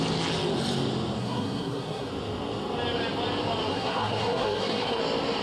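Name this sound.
race car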